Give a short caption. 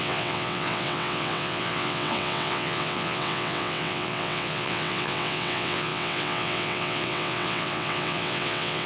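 Sardines in tomato sauce with jackfruit simmering in a pan with added water, a steady sizzling bubble with a few small pops along the way.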